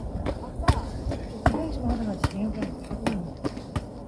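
An anyball, a ball on a cord, swung in rhythm so that it strikes the rock of the trail: a series of sharp thuds, the loud ones about every 0.8 seconds.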